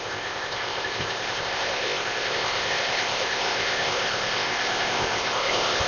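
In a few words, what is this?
car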